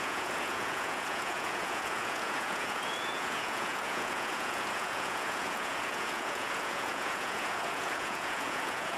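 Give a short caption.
A large crowd applauding steadily, a dense unbroken sound of many hands clapping at once.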